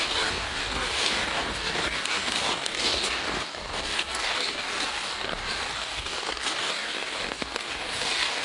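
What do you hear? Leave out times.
Rustling and crackling of a nylon ice-fishing tent's fabric as it is unfolded and set up on the snow, a dense, continuous crackle.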